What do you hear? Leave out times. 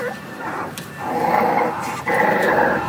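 American Bully puppies playing: a run of small growls and whines.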